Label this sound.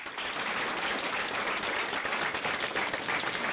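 audience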